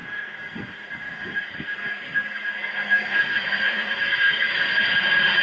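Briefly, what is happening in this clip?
B-2 Spirit bomber's four General Electric F118 turbofan engines whining with a high steady pitch.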